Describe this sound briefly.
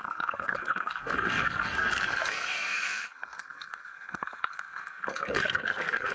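Muffled underwater sound picked up by a diver's camera.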